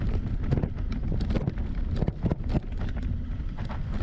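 Wind buffeting the microphone of a camera on an electric mountain bike riding a dirt trail, a steady low rumble. Many short clicks and rattles come from the bike and its knobby tyres as they go over the bumpy ground.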